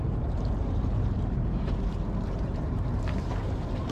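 Fishing boat's engine running steadily, with a few light knocks about two, three and four seconds in.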